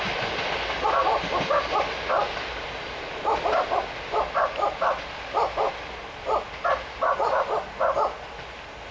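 A dog barking over and over in short runs of sharp barks, over the fading rumble of a train pulling away.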